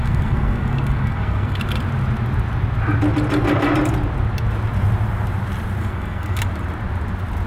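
Wire grill basket clinking and rattling against the grill's metal grate as it is taken hold of and lifted, loudest about three to four seconds in, with a few single clicks, over a steady low hum.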